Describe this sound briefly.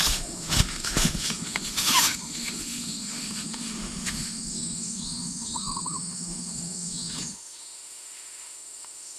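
Steady high-pitched chorus of insects.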